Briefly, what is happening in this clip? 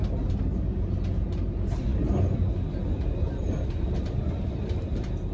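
Alstom Citadis 302 tram heard from inside the passenger area while running along the track: a steady low rumble of wheels and running gear, with light scattered clicks and rattles.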